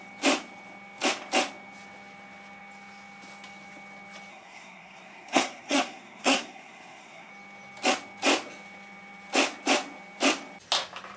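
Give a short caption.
Industrial sewing machine top-stitching an upholstery seam: its motor hums steadily while the machine runs in short bursts of two to four quick stitches at a time, with pauses in between as the material is guided.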